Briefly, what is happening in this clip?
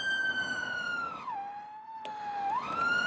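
Emergency-vehicle siren in a slow wail: a tone that climbs, holds.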